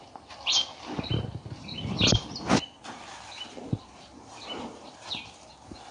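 Birds chirping among the vines, with a soft rustle of leaves and two sharp clicks close together about two seconds in, the first the loudest.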